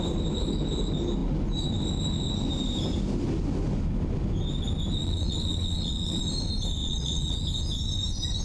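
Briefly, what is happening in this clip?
Narrow-gauge train running with a steady low rumble, its wheels squealing in long high-pitched stretches that break off and return several times.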